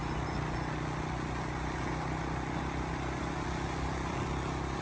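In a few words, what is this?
motorcycle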